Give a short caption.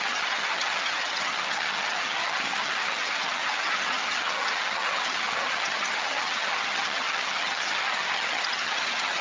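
A steady, even hiss with faint scattered ticks, like falling rain.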